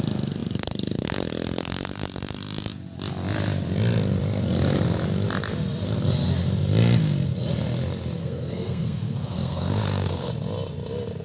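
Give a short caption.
Dirt bike engines running on a track, their pitch rising and falling as they rev up and back off.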